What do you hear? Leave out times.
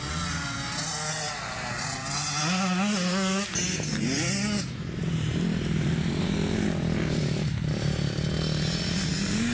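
Kawasaki KX85 two-stroke motocross bike's single-cylinder engine revving up and down as it is ridden round a dirt track, its pitch rising and falling again and again with the throttle and gear changes.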